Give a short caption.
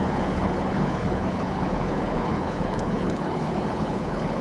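First ScotRail Class 158 diesel multiple unit's underfloor diesel engines running at a steady rumble and hum, with a few faint clicks.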